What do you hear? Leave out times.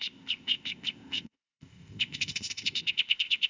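Songs of two bulbuls, the kapas tembak and the cucak jenggot.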